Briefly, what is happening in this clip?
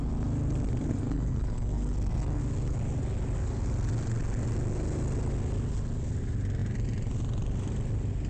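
Off-road engines running steadily as quad bikes (ATVs) drive through a shallow stream.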